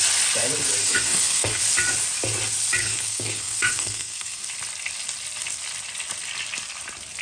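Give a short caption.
Meat stir-frying in hot oil in a wok.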